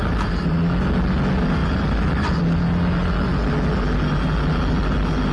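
Mitsubishi Lancer EX turbo rally car's turbocharged four-cylinder engine running hard at speed on a gravel road, loud and steady, with tyre and gravel noise and a couple of sharp clicks.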